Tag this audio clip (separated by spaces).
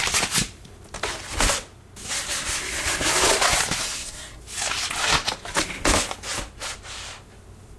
ancient-maps treasure-map thick-paper-maps rolled-paper